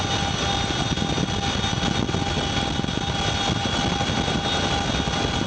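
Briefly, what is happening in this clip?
Boeing CH-47 Chinook tandem-rotor helicopter in flight, heard from aboard: steady rotor and turbine noise with several high, steady whining tones on top.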